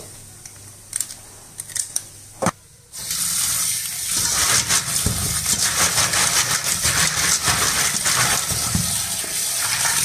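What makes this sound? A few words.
water tap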